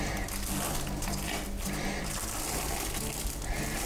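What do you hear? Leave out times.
Plastic cling film crinkling and rustling in irregular bursts as it is rolled and tightened around a meatloaf by gloved hands. A faint steady low hum runs underneath.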